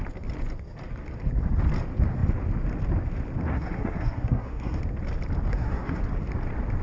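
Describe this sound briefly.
A 2016 GT Fury World Cup downhill mountain bike riding fast down a dirt and gravel trail: a constant rush of tyres on the dirt, with frequent rattles and knocks from the bike over bumps.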